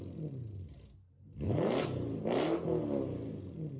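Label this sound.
car exhaust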